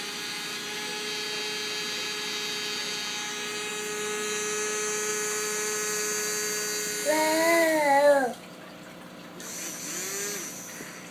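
Small electric motor of a bubble-blowing toy whirring with a steady whine, cutting off about eight seconds in and running again briefly near the end. Just before it first stops, a toddler lets out a short wavering vocal sound, the loudest thing here.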